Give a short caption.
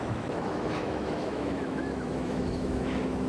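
Heavy road traffic: diesel lorries, a container prime mover and a double-decker bus passing one after another, with steady engine tones over tyre and road noise.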